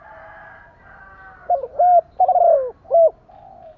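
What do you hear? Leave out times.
Female spotted dove cooing.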